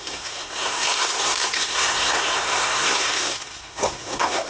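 Shipping packaging and bubble wrap rustling and crinkling as a bubble-wrapped plaque is pulled out of its box, with a short lull about three-quarters of the way in.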